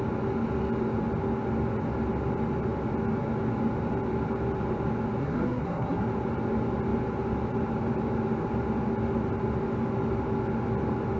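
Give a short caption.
A click.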